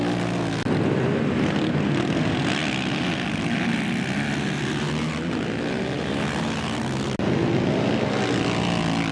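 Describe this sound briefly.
Racing ATV engines revving hard as quads pass one after another, the pitch repeatedly climbing and dropping with throttle and gear changes.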